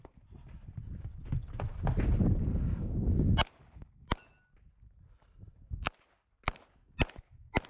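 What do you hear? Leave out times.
Shots from a 9mm major Open-division race pistol (SPS Vista Star 2011).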